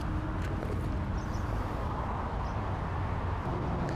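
Steady low rumble of outdoor background noise, with a few faint clicks and two faint high chirps near the middle.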